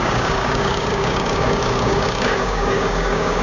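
Volvo Penta KAD42A six-cylinder marine diesel running at low revs near idle, a steady engine sound with a constant whine; the low rumble grows stronger in the last second or so.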